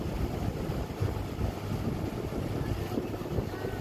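A motor boat underway: a steady low rumble of engine and water, with wind buffeting the microphone.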